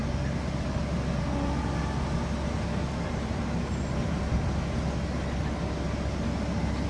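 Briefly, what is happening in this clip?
AVR Puma 4.0 self-propelled potato harvester running steadily as it drives closer, its engine and machinery growing slightly louder.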